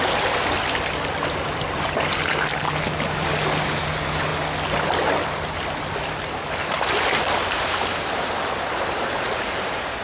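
Water lapping and splashing, with a few short splashy clicks and a steady low hum that stops about six and a half seconds in. The whole sound slowly fades out toward the end.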